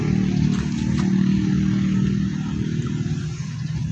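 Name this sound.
engine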